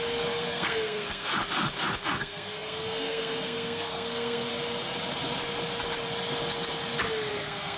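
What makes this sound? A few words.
vacuum cleaner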